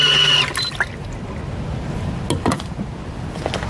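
PetMoll rechargeable compact washing machine's motor running with a steady whine and hum, then cutting off under a second in as its wash timer runs out, followed by a short beep. Two sharp clicks come about two and a half seconds in.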